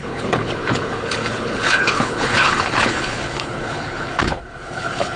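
Steady car interior hum, broken by a series of knocks and clicks from the camera being handled, the loudest a sharp knock near the end.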